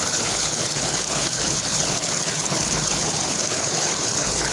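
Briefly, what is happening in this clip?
Heavy metal chain dragging and scraping along a concrete sidewalk, pulled by a dog in a weight-pulling harness: a steady grinding rattle.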